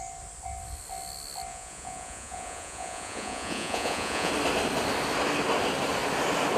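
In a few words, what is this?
crossing bell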